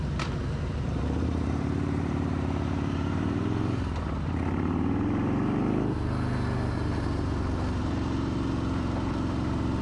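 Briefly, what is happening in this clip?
Harley-Davidson motorcycle's V-twin engine idling steadily.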